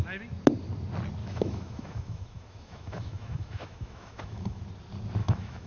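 A single sharp click of a golf club striking the ball, under a second in, followed by faint scattered footsteps on grass over a low steady rumble.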